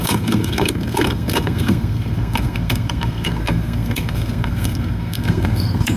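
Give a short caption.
Hard plastic clicks and taps from an RC toy's battery compartment as the battery pack is pressed in and the cover is fitted and screwed shut with a small screwdriver.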